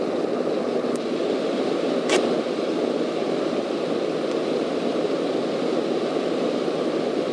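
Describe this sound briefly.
Steady cockpit drone of a Cessna single-engine light aircraft in flight: piston engine, propeller and airflow heard from inside the cabin.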